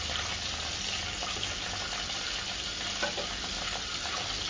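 Steady cooking hiss of pots on a gas stove, a pot of fish and pechay broth simmering, with a few faint clinks as a ladle stirs it about three seconds in.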